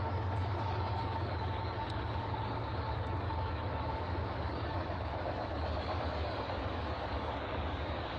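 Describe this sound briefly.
Union Pacific manifest freight train passing, a steady low rumble with wheel and car noise.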